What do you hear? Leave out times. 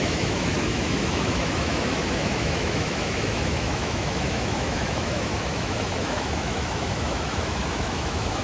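Kifune River running high and fast, a steady rush of water that fades gradually over the stretch.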